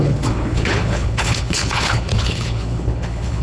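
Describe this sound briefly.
A sheet of paper rustling and crinkling as it is handled and laid down on a board.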